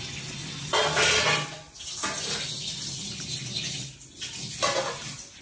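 Metal spoon clinking and scraping on a ceramic plate, once about a second in and again near five seconds, over a steady low background hum.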